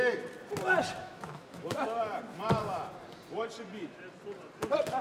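Boxing match with men's voices calling out in short, raised shouts several times, and a few sharp thuds of punches landing.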